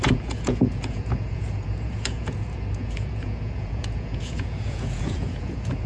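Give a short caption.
Plastic one-handed bar clamp and spring clamps being handled and clamped onto a garden-tractor brake band.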